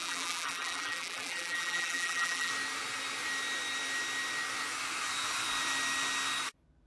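Handheld hair dryer blowing steadily: a loud rush of air with a steady whine running through it. It cuts off suddenly about six and a half seconds in.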